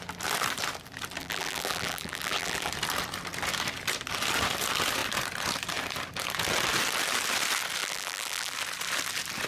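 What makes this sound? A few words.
plastic bag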